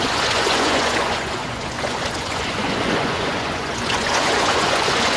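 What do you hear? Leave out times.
Small sea waves sloshing and lapping right at the microphone.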